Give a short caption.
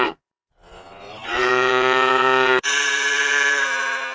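Cattle mooing.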